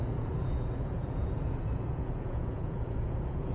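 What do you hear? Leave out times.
Steady road traffic noise, a continuous low rumble of vehicle engines.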